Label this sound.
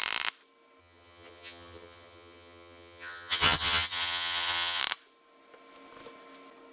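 welder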